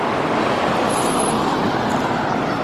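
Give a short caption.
Road traffic passing steadily: a continuous hum of tyres and engines from a stream of cars.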